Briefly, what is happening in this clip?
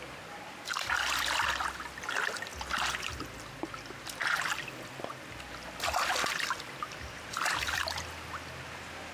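A plucked whole chicken being washed by hand in a shallow stream: irregular splashes and sloshing as it is dunked and rubbed in the water, over the stream's steady trickle.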